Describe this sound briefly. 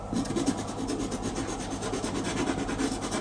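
Pastel rubbing and scratching on paper.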